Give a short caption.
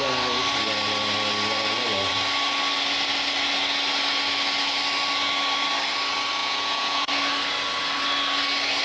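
Handheld hair dryer blowing steadily, a rush of air with a constant motor whine, swelling slightly as it is moved around the head.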